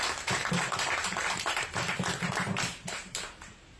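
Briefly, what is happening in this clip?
A small group of people applauding.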